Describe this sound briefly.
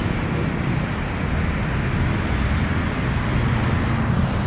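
Road traffic, a steady rumble of cars and motorbikes with swells as vehicles pass.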